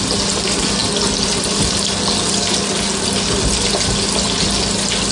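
Chicken pieces deep-frying in hot oil in a pot, a steady crackling sizzle, over a faint steady low hum.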